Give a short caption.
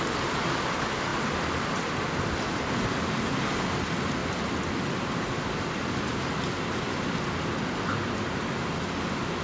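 Steady rain falling: an even hiss of many drops that holds at one level throughout.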